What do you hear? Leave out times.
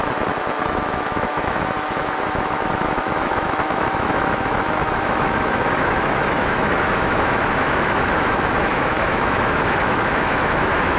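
FPV aircraft's motor and propeller heard from its onboard camera: a steady loud rush of wind and prop noise with a faint steady whine.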